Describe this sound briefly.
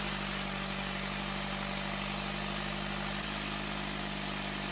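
Car engine starting.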